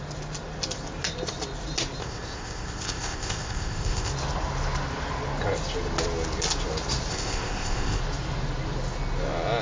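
Plastic shrink wrap being torn and peeled off a cardboard trading-card box: crinkling and rustling with a few sharp clicks, the loudest about one and a half seconds in.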